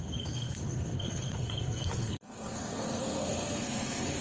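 Insects chirping in short repeated high notes over a low rumble and a few clicks; about two and a half seconds in the sound cuts off suddenly and a steady outdoor hiss follows.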